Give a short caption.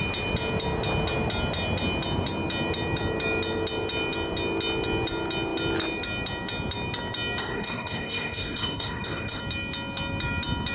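Safetran mechanical crossing bell ringing in rapid, even strokes at an activated railroad grade crossing.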